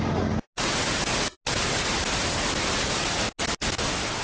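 Television static used as a glitch transition: a loud, even hiss of white noise that starts about half a second in and cuts out abruptly a few times into split-second dead silences before dropping away near the end.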